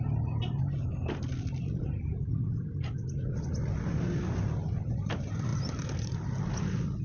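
Tubular metal legs of a plastic folding table being folded in, giving a couple of sharp clicks and a stretch of scraping in the middle, over a steady low rumble.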